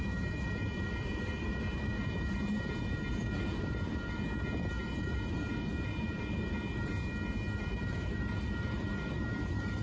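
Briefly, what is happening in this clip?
Covered hopper cars of a freight grain train rolling past over the rails: a steady rumble of wheels on track, with steady high ringing tones above it.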